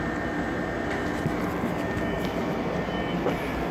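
Steady low background rumble with a few faint clicks, about one and a half seconds in, near the end, and at the very end.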